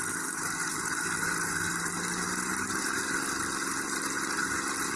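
Small USB aquarium air pump, a brushed motor driving a diaphragm, running faintly and steadily while air bubbles out of its silicone hose into a glass of water. Its hum rises slightly in pitch as the supply is turned up from about 3 to 4.2 volts.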